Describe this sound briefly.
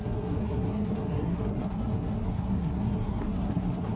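Mercury 60R outboard running at a steady high speed on a small tunnel boat.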